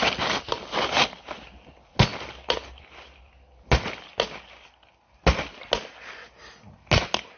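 Tire hammer being driven down onto a motorcycle tire's sidewall at the rim to break the bead loose. There are four loud strikes in pairs, about one pair every second and a half.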